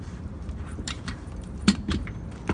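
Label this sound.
bead breaker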